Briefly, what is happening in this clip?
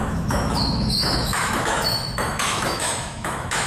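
Table tennis rally.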